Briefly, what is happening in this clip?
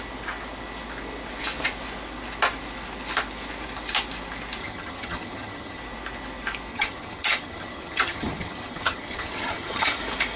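Small metal parts and hand tools being handled while fitting a pin and screws into a GSG-5 lower assembly: scattered light clicks and taps at irregular intervals.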